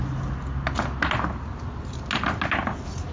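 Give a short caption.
Wooden board being handled and set against a wooden fence.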